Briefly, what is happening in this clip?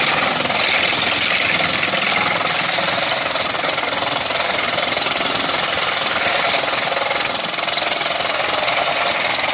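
Vantec 750 R8 forest drum chipper running under load, its engine and cutting drum chipping logs and blowing wood chips out the discharge chute.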